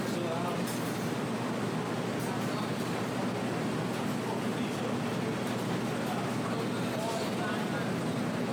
Muhlenberg College Generals Quarters, West Chew Street, Allentown, PA, USA - GQ Grill counter
recording taken at the counter by the grill in the Generals Quarters